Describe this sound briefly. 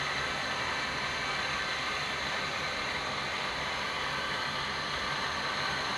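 Dairy-shed fogger misting system running: a steady hiss of the fogging nozzles spraying fine mist, with a low, even hum underneath.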